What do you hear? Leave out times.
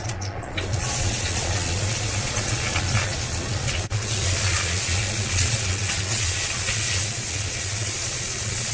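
Dried daikon strips sizzling as they are stir-fried in oil in an iron frying pan.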